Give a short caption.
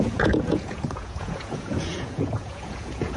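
Wind on the microphone over a low steady outdoor background, broken by a few irregular knocks and bumps.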